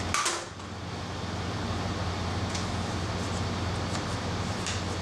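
Steady low room hum and hiss, with one sharp click about a third of a second in and a few faint ticks later as a small notebook is handled and opened on a table.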